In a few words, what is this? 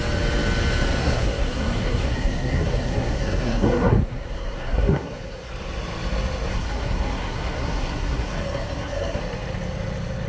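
moped engine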